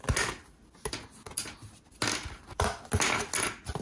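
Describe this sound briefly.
Thin laser-cut plywood pieces being popped out of their sheet and dropping onto the pile on a wooden table.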